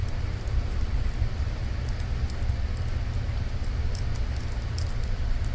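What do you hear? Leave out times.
Lock pick and tension wrench working the pins of a small Arrow lock cylinder: scattered light metallic ticks and clicks, over a steady low rumble.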